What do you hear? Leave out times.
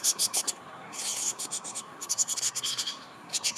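Great tit nestlings begging for food in chorus.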